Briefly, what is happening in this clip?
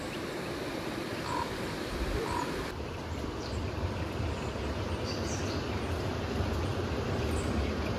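Shallow mountain stream running over rocks, a steady rush of water that shifts abruptly in loudness and tone several times as shots change, with a few short high chirps here and there.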